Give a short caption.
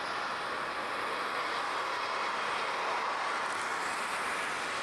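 Airbus A350-1000's Rolls-Royce Trent XWB turbofan engines running with a steady jet noise as the airliner rolls along the runway.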